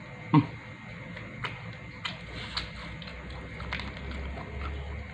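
A person chewing a mouthful of pizza close to the microphone: one sharp smack about half a second in, then scattered short crunches and mouth clicks.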